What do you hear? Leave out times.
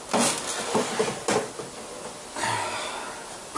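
Scattered knocks and handling noises in a small room.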